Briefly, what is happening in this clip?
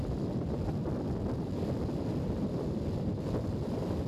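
Steady wind rush buffeting a helmet-mounted microphone on a moving Junak M12 Vintage 125 cc motorcycle, with its engine and road noise mixed in underneath.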